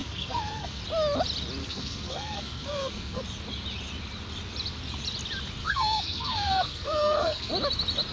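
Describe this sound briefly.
Four-week-old Alaskan Malamute puppies whining and yipping as they play-fight, in short cries that bend up and down in pitch. They come in two spells.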